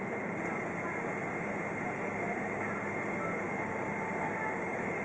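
Steady cabin noise of a Boeing 777-200 taxiing after landing, heard from a window seat beside the wing: its jet engines run at idle as an even rush with a faint high whine.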